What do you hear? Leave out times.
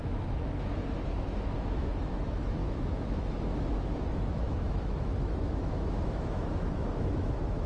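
Car driving on a paved road.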